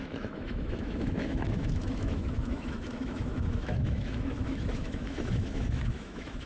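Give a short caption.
Mountain bike rolling down a dirt flow trail: the tyres run steadily over the dirt and loose gravel, and the bike rattles.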